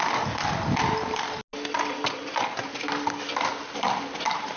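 A mare's hooves clip-clopping on a concrete yard as she is led in hand at walk and trot, several sharp, uneven hoofbeats a second. The sound drops out for an instant about a second in.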